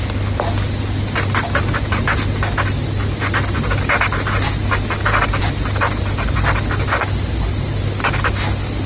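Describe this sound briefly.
Pen writing on paper: short scratchy strokes in quick, irregular succession as Chinese characters are written, over a steady low hum.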